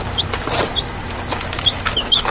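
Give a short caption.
Baby chicks peeping in a brooder.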